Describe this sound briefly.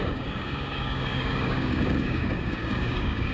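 2021 KTM 300 XC-W single-cylinder two-stroke dirt bike engine under way.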